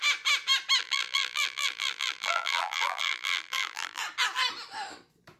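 White cockatoo giving a long, fast run of laugh-like calls, about six or seven a second, each rising and falling in pitch. The calls stop shortly before the end.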